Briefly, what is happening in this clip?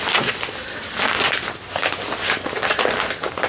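Parcel packaging crinkling and rustling in irregular bursts as it is handled and opened by hand, with many short crackles and sharper clicks.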